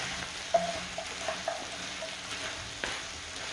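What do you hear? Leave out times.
Frozen broccoli, cauliflower and carrot pieces sizzling in a hot frying pan over fried minced meat and rice while a wooden spatula stirs them, with a couple of sharp clicks of the spatula against the pan. The vegetables are going in frozen and thawing in the hot fat.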